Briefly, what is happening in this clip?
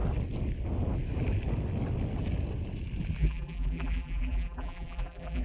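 Wind buffeting the microphone of a handlebar-mounted camera while a mountain bike rattles and knocks over a rough dirt trail.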